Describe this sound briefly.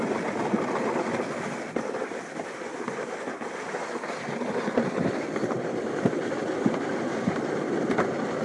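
Alpine slide sled running down its track: a steady rolling noise, broken by a few sharp clacks.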